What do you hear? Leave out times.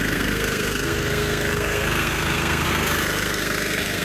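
Diesel-engine high pressure washer running steadily under load, the pump driving a jet through its narrowest nozzle.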